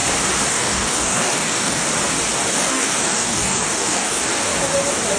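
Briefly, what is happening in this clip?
Water pouring and splashing at a decorative wooden water wheel.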